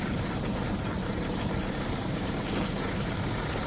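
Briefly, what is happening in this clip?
Class 42 Warship diesel-hydraulic locomotive under way on one engine, heard from the cab window: a steady low engine hum under heavy wind rush and running noise.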